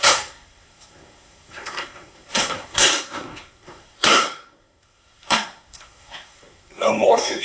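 Steel ammo can being shut: a food packet dropped in, then the hinged lid closing and the latch clamping it down to seal, heard as a series of sharp metal clunks and clicks, the loudest just before four and a half seconds in.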